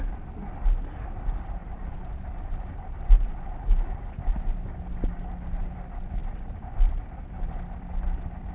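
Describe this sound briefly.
Handheld camera carried along a corridor: uneven low thumps of footsteps and handling over a steady hum.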